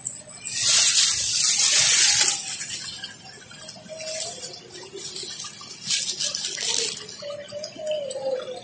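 Open rice-field ambience: a steady high insect drone, broken by a few short bursts of rustling noise. The loudest burst comes just over half a second in and lasts about two seconds.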